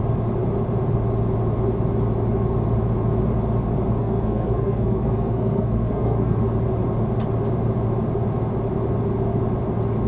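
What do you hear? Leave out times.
Airbus A330-300 cabin noise from inside the cabin during flight: a steady drone of the jet engines and rushing airflow, with a low hum and a couple of steady tones, unchanging throughout.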